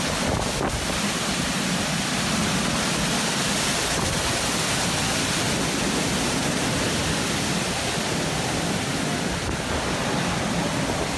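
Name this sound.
wind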